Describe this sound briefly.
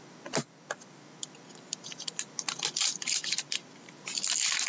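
Trading cards being handled and shuffled by hand: scattered flicks and clicks of card stock.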